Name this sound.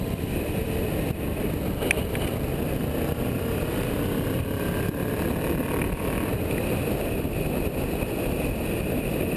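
motorcycle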